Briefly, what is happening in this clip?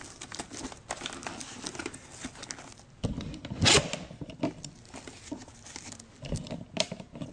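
Rustling, scraping and crinkling of hands working inside a snowmobile helmet's cloth liner and padding while tucking a microphone in behind the cheek pad.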